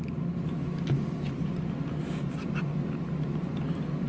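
A steady low background hum, with a few faint clicks and taps of hard plastic as a stick protector fitted over a DJI Mavic Pro controller's sticks is pressed and wiggled.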